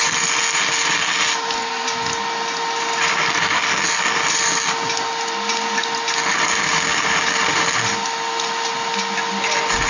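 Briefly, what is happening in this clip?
Stick (arc) welding.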